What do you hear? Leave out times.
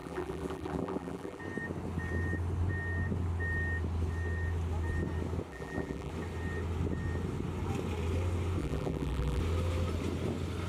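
Komatsu PC210 hydraulic excavator's diesel engine running under load as it digs, a low drone that swells and eases in stretches.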